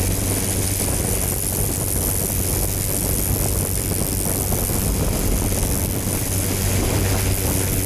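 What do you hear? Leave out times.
Motors of a small radio-controlled drone humming steadily.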